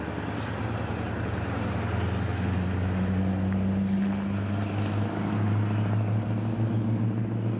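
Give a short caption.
Scania R560's V8 diesel pulling away under load with a deep, steady engine note.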